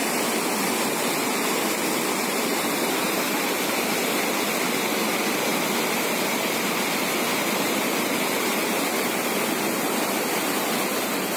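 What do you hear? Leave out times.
Floodwater from a rain-filled lake spilling over its surplus weir, a steady loud rush of falling water.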